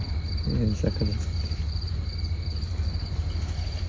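Crickets chirping steadily, about three short chirps a second, over a low steady hum, with a brief voice in the first second.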